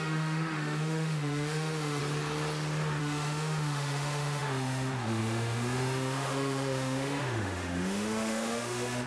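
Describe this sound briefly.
Off-road 4x4's engine revved hard and held at high revs while wheels churn through deep mud. The revs dip and climb again several times as it fights for grip.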